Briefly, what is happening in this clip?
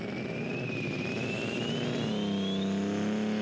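Diesel engine of a John Deere super stock pulling tractor at full throttle under the load of the sled. A whine rises as the turbo spools up.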